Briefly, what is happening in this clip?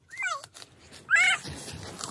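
Animal calls.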